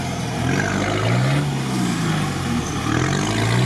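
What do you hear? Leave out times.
Engine of a UAZ off-road truck running steadily.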